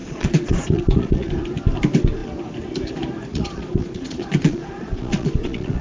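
Typing on a computer keyboard: irregular key clicks and taps, some in quick runs.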